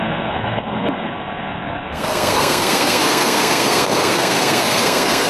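Steady rushing noise of a big jungle waterfall, the Pulapanzak falls, heard up close in the mist. About two seconds in it turns louder and hissier.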